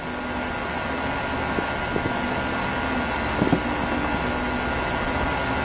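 Steady background hiss with a faint hum, plus a few soft clicks about one and a half and three and a half seconds in.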